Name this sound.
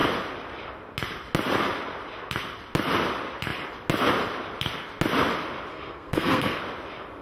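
firework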